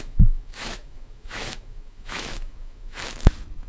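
A grooming brush swept in firm strokes over a horse's coat, a hissing swish about every second, with a dull thump about half a second in and a sharp click near the end.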